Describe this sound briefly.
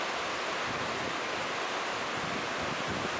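Flooded river in spate: the steady, even rush of fast, turbulent brown water.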